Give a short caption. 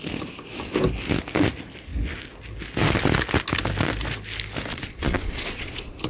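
Light handling noises, scattered clicks, taps and rustles, as an aftermarket steering wheel is fitted onto its hub and its bolts are started.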